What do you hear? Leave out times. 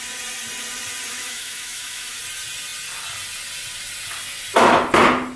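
Compressed air hissing steadily through an inflator chuck into a freshly mounted kei-car tyre.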